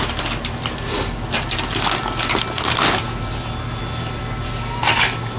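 Shiny gift wrapping paper crinkling and rustling in short, scattered bursts of crackles as it is handled, with a louder crackle about two and a half seconds in.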